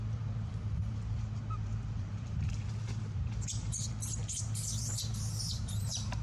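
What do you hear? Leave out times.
Baby macaque crying.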